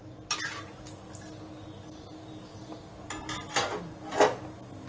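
Metal spatula stirring and scraping in a wok of shrimp in thin oyster-sauce broth, with a few sharp clinks of metal on the wok, one about half a second in and several between three and four and a half seconds in.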